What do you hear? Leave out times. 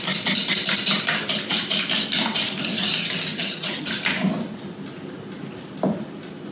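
Hand whisk beating eggs and cream into a liver-powder batter, clicking quickly and regularly against the side of a mixing bowl.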